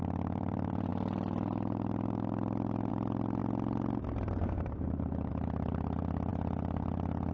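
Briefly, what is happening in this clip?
Harley-Davidson Forty-Eight 1200XL's air-cooled V-twin running loud through Vance & Hines aftermarket pipes.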